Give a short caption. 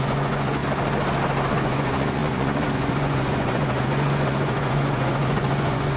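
Robinson R44 helicopter heard from inside the cabin during descent and landing.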